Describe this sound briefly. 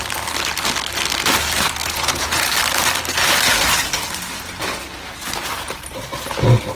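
Clear plastic packaging bag crinkling and rustling as a fabric lunch bag is pulled out of it.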